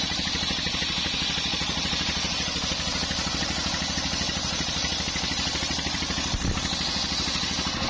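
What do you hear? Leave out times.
Circular saw mill powered by a belt-driven stationary engine, its blade ripping a coconut palm trunk lengthwise. The engine runs steadily underneath.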